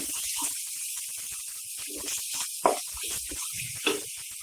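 Ginger-garlic-green-chilli paste and curry leaves frying in hot oil in a non-stick pan: a steady sizzling hiss, with the spatula scraping and knocking against the pan as it is stirred.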